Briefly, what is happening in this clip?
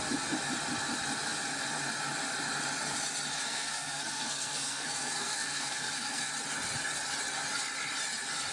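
SE&CR C class steam locomotive No. 592 hissing steam at a standstill.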